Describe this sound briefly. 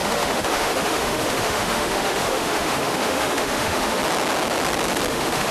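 Steady rushing noise with no pitch or rhythm to it, carried on the FPV aircraft's analog video downlink during cruise.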